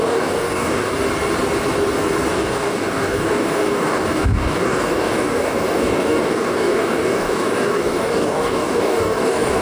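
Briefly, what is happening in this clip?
Handheld hair dryer blowing steadily as hair is blow-dried.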